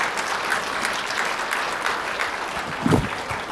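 Conference audience applauding at the end of a keynote talk: dense, steady clapping, with a single loud thump about three seconds in.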